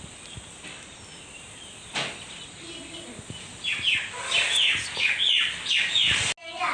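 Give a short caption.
A bird chirping.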